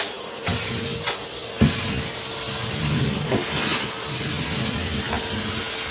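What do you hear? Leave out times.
Canister vacuum cleaner running on carpet, a steady whine over rushing air. The nozzle and wand knock and rattle now and then.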